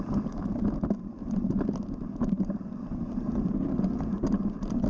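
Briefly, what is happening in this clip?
Mountain bike descending a rough dirt trail at speed: a continuous rush of wind and tyre noise, with many knocks and rattles as the bike goes over roots and stones.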